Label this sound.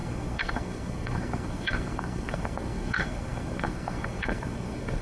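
ski poles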